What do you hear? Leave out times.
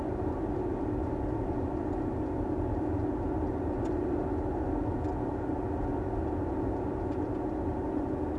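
Steady road and tyre noise of a car driving at an even speed, a constant low rumble and hum with a few faint ticks.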